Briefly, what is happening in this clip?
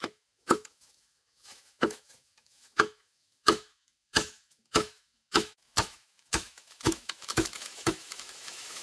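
A blade chopping into bamboo.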